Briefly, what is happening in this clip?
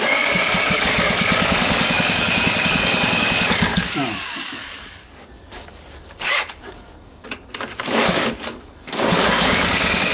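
Electric drill spinning over a small engine's crankshaft in an attempt to start it, with the drill motor's high whine over the churn of the engine turning.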